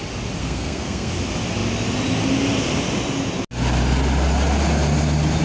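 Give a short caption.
Double-decker bus engines and street traffic.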